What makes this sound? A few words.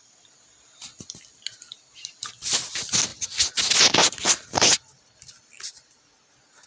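rustling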